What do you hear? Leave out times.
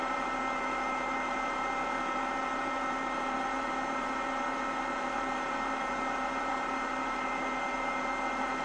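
AEG electric foot massager running steadily: a constant motor hum with several fixed pitches over a whirring hiss, never changing in speed or level.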